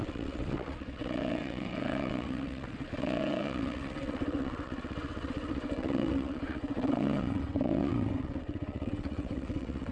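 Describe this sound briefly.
Yamaha WR450 dirt bike's single-cylinder four-stroke engine running continuously at low to middling revs, the pitch and level rising and falling with the throttle as it picks its way over rocky singletrack, with some clatter from the bike over the stones.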